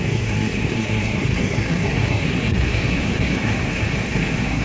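Fireworks: a steady low rumble of shell bursts rolling on, with one sharp pop about two and a half seconds in.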